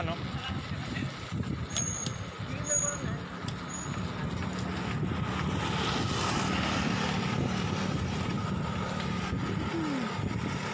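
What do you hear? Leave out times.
Wind rumbling on the microphone of a camera carried on a moving bicycle, with road noise, steady throughout.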